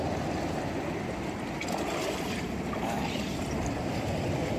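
Steady wash of Gulf surf on the beach with wind on the microphone, and a few faint crackles about two and three seconds in.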